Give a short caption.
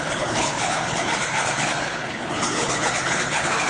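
Gardner 6L3 six-cylinder diesel engine on a test stand running just after a cold start, a steady rapid run of firing pulses.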